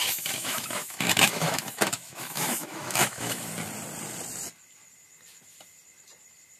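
Close rustling, rubbing and knocking noise. It cuts off suddenly about four and a half seconds in and gives way to near silence.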